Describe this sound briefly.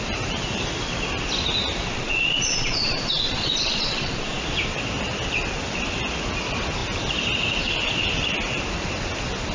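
Steady hiss of forest ambience on an outdoor nest-camera microphone, with a faint, steady high tone and several short, high bird calls scattered through.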